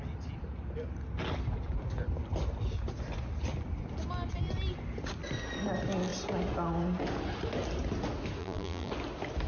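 Footsteps going down stairs and along a tiled hallway, irregular knocks and scuffs, with faint voices in the background.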